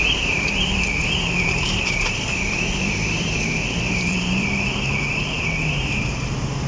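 Level crossing audible warning alarm, a high yodelling tone that warbles up and down about twice a second and cuts off near the end, with a low hum beneath it.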